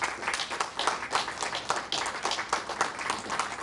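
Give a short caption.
A small audience applauding, the individual hand claps dense and quick, breaking out all at once.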